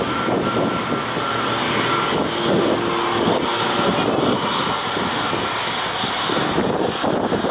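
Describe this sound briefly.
Airbus A321neo airliner's jet engines running steadily, a continuous rushing noise with a faint whine through it.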